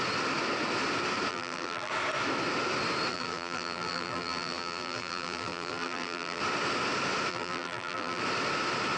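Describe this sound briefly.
Kymco Agility City 125 scooter riding at a steady cruise of about 80 km/h: its single-cylinder four-stroke engine running under constant load, mixed with heavy wind rush over the action camera's microphone. A steady high whine runs through the noise.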